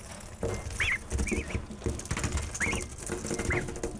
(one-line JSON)
{"title": "Ottignies-Louvain-la-Neuve, Belgique - Birdsbay, hospital for animals", "date": "2016-08-08 19:45:00", "description": "Birdsbay is a center where is given revalidation to wildlife. It's an hospital for animals. This moment is when we give food to the ducklings. These scoundrels are very dirty and disseminated tons of \"Water Lens\" on the recorder !", "latitude": "50.66", "longitude": "4.58", "altitude": "78", "timezone": "Europe/Brussels"}